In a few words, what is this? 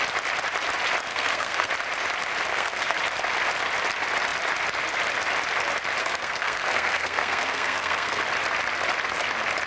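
crowd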